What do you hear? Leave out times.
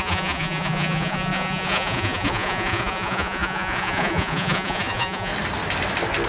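Train going by.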